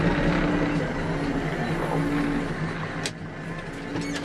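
New Holland LB 115.B backhoe loader's diesel engine running at low speed, heard from the cab as a steady drone. It grows quieter about three seconds in, and a few sharp clicks come near the end.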